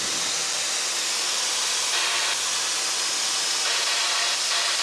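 Steady rushing cabin noise of a GoGetAir G750 light aircraft in flight: its Rotax engine and the airflow make an even loud hiss over a faint low hum.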